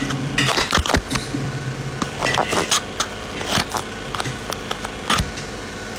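A series of sharp clicks and knocks, like small objects being handled and bumped, the loudest cluster about a second in and a few more scattered after, over a faint low hum.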